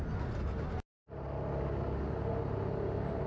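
Trams passing close by on street track: a steady rumble with the hum of the trams running under it. The sound drops out completely for a moment a little over half a second in, then resumes.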